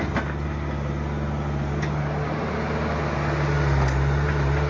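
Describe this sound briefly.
Komatsu PC75UU mini excavator's diesel engine running under load as the machine tracks and slews, with a scatter of sharp metallic clanks from the undercarriage.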